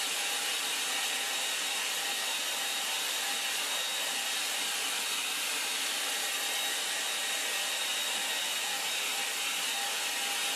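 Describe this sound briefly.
Hand-held hair dryer running steadily over a wet watercolour wash to dry it: a loud, even rush of air with a steady whine.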